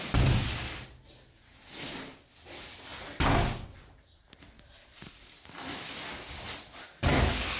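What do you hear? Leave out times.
Heavy flour sacks dropped one after another onto a tiled floor.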